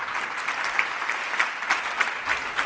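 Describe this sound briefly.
Audience applauding, a steady spread of many hand claps.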